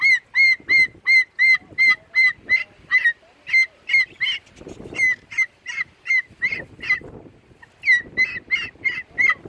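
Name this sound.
cockatoo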